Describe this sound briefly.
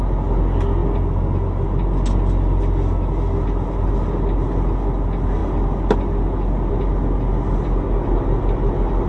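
Semi-truck's diesel engine running steadily at low speed, heard from inside the cab while the truck is maneuvering.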